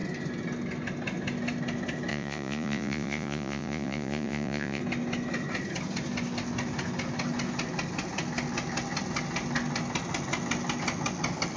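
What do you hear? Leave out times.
An engine running steadily nearby with a fast, even knocking beat and a steady low hum.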